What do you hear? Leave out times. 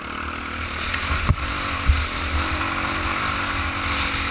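Honda off-road trail motorbike engine running under way, heard from a helmet-mounted camera.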